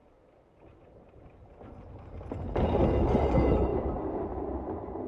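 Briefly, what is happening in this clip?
Diesel railbus passing close by on a snowy line.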